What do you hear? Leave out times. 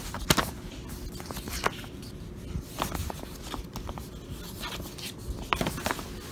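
A folded paper park guide map being unfolded and handled, crinkling and rustling unevenly.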